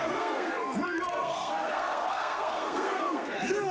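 Packed concert crowd yelling and shouting, many voices overlapping in a large hall.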